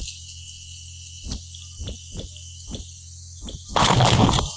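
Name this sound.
hum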